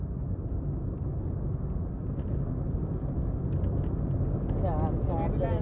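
Bus engine running under way with road noise: a dense, steady low rumble that grows a little louder in the second half. A man's voice calls out near the end.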